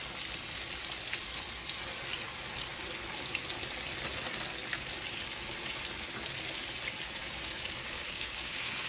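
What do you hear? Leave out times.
Flour-coated chicken strips sizzling and crackling as they fry in hot oil in a shallow pan.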